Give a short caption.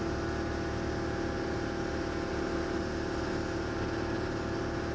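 The engine of a Genie Z135/70 boom lift running at a steady speed, a constant hum with a steady mid-pitched tone, while the boom and basket are operated.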